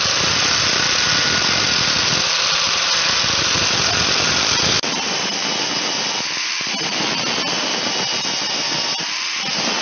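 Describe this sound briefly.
Angle grinder running steadily, its disc grinding the edge of a stainless steel blade with a continuous grinding noise and a faint high whine.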